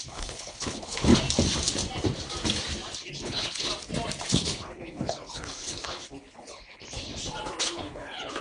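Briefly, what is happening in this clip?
Large dogs panting close to the microphone, with scattered knocks and shuffling as they move about.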